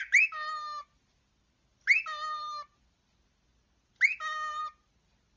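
Cockatiel calling three times, about two seconds apart: each call a sharp upward chirp followed by a short held note, the first one opening with a quick run of chirps.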